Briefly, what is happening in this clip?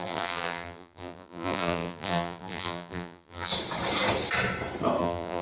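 Irregular clicks, knocks and scrapes of hands working a ceiling fluorescent fixture's metal housing and tubes as it is refitted with LED tubes.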